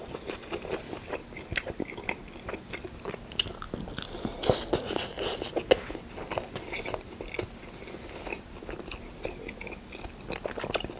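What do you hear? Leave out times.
Close-miked chewing of a soup-dunked sandwich: faint, irregular wet mouth clicks and smacks.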